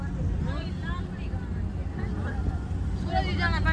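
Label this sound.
vehicle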